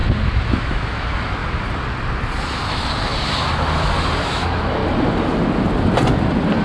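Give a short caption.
Wind rumbling on the microphone of a camera carried on a moving bicycle, over a steady wash of road traffic from the avenue alongside.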